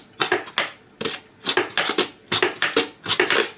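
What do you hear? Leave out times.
Plastic squeeze bottle of mayonnaise being squeezed onto a spoon.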